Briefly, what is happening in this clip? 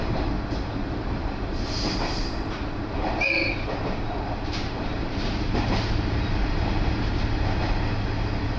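Iiyama Line diesel railcar running, heard from inside the passenger cabin: a steady rumble of the wheels on the rails with the engine's low hum under it. High-pitched wheel squeal rises several times.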